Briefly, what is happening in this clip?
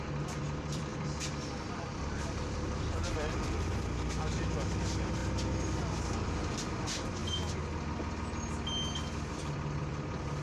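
Transbus ALX400 Trident double-decker bus heard from inside the passenger saloon while on the move: its diesel engine runs steadily, rising and falling in pitch several times through gear changes.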